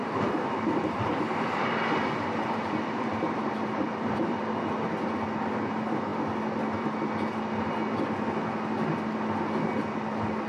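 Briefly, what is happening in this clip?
Running noise heard inside a motor car of a JR East E233-7000 series electric train: a steady rumble of wheels on rail with a constant hum, swelling briefly a few times.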